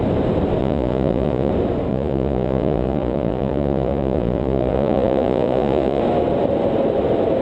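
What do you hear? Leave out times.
Wind from the airflow of a paraglider in flight rushing over the camera's microphone.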